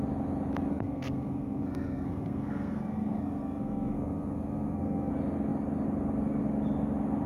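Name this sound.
motor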